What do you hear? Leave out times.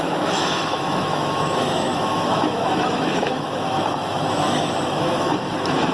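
Twin-head auger powder filling machine and pocket conveyor running: a steady mechanical hum with faint tones that come and go and light intermittent ticks.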